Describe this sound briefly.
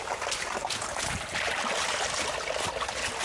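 Small woodland creek trickling.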